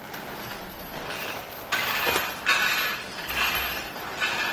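A heavy wooden cross dragged along stone paving, its foot scraping in rough strokes about once a second at a walking pace, after a couple of sharp knocks at the start.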